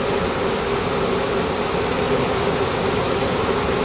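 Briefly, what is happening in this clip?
Steady hum of a package of Russian/Carniolan hybrid honey bees just installed into a hive, buzzing around the open frame tops.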